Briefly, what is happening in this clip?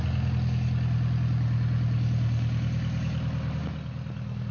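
1917 Henderson four-cylinder motorcycle engine firing on the kick and running steadily, on a little choke after being primed with raw fuel.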